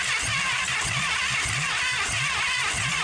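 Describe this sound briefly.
A 1956 Packard 374 V8 being cranked over by its starter motor: a steady starter whir with even, repeating low chugs from the engine turning, and the engine does not catch and run.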